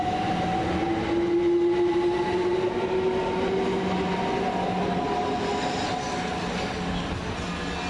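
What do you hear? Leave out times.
London Overground Class 378 electric train pulling away from the platform, its traction motors whining and rising slowly in pitch as it accelerates, over a steady higher tone.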